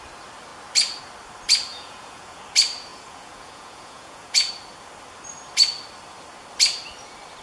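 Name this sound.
songbird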